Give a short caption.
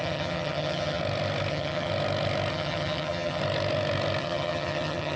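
Farmall 400 and Farmall M tandem tractor, its two four-cylinder engines running steadily under load while pulling a plow.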